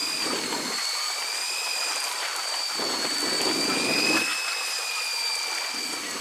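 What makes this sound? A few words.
fishing reel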